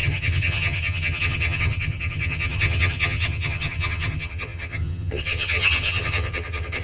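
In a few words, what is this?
file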